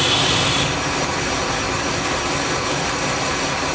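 Metal lathe running steadily, a hydraulic-cylinder part spinning in its chuck: a low mechanical hum with a constant hiss, a little brighter for the first second.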